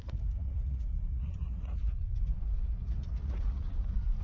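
Car driving on a dirt road, heard from inside the cabin: a steady low rumble of engine and tyres.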